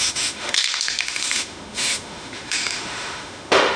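Short hisses of aerosol lubricant sprayed onto rusty bolts, with a few small clicks in between and a louder burst of spray near the end.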